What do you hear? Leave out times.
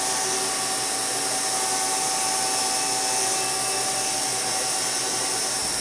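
Haas VF-2 CNC vertical machining centre.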